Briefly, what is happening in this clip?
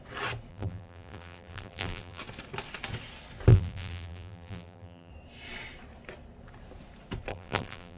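Cardboard trading-card hobby box being handled and opened.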